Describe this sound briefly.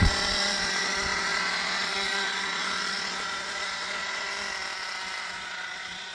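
Radio-controlled buggy's small motor running with a steady high buzz, fading as the car drives away down the track.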